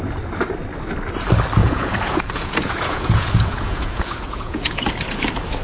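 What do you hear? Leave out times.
Water splashing and sloshing as a hooked smallmouth bass thrashes at the surface beside a kayak and is scooped into a landing net. Repeated pairs of low thumps sound through it.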